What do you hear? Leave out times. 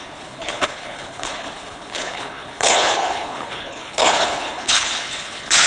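Sharp, echoing slaps and knocks of rifle drill with 1903 Springfield rifles: hands striking the rifles and rifles and boots hitting the floor in unison. The cracks come at uneven intervals.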